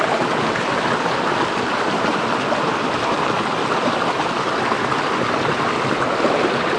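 Small trout stream running over rapids: a steady rush of water.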